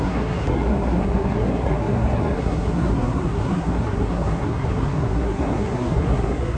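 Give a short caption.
Steady cabin noise of a Boeing 777-300ER in flight: the engines and the airflow make an even, continuous rush that is heaviest in the low end. A few faint clicks sound over it.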